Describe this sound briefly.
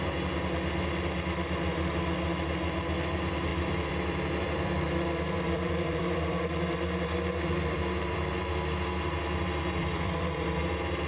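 Hexacopter's electric motors and propellers whining steadily, heard up close from the camera fixed to its frame.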